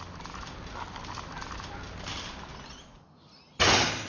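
Low, indistinct background noise, then a sudden loud crash near the end that dies away within half a second.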